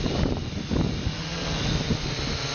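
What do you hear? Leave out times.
Xtreem Fly Eye quadcopter drone's motors and propellers whining in flight, heard from its onboard camera, with wind buffeting the microphone.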